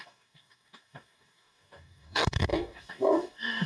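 A dog barking, starting about two seconds in after a near-quiet stretch with a few faint clicks.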